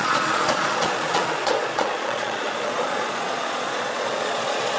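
Steady mechanical hum of tools running in a workshop space, with a few sharp knocks of work on wood and metal in the first two seconds.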